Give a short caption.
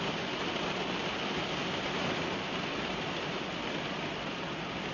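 Heavy rain falling on a car's windscreen and roof, heard from inside the car.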